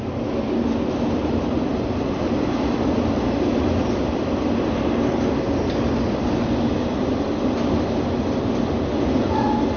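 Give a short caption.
A freight train rolling along with a steady rumble.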